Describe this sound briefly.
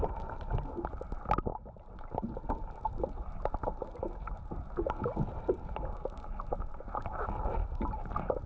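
Camera dipped under sea water.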